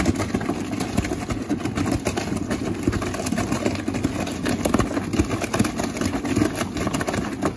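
AEG top-loading washing machine running with its lid open, its drum turning and water spraying and sloshing inside with a dense rattle. It stops abruptly at the end.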